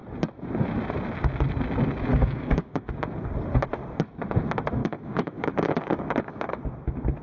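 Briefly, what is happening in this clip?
Aerial fireworks shells bursting in a rapid, unbroken string of bangs and crackles, with no break between them.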